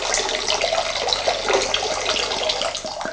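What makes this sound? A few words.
pouring water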